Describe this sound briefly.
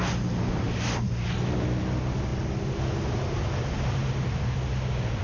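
Motorcycle engine at steady cruising revs under wind noise, heard from the bike's onboard camera.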